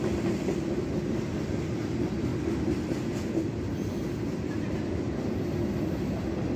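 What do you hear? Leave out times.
Freight train cars (boxcars, tank cars and covered hoppers) rolling past, a steady rumble of steel wheels on the rails.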